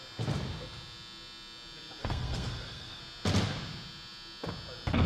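BMX bike riding on wooden skatepark ramps: tyres rolling and a string of thuds as the wheels hit and land on the ramp surfaces, the loudest about three and a half seconds in. A steady hum runs underneath.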